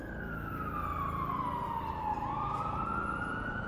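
A siren wailing: its pitch falls slowly for about two seconds, then rises again, over a low rumble.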